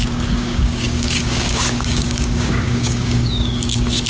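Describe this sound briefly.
Fillet knife slicing a rock bass fillet off the skin against a plastic cutting board: faint, scattered scratching and small clicks over a low steady hum.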